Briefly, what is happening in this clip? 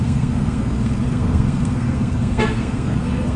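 Boat engine running steadily with a low drone.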